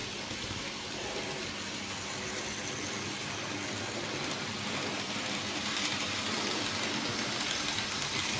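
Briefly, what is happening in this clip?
N gauge model train running on the track: a steady whirring hiss of the small motor and wheels rolling on the rails, swelling a little at times as it passes closer.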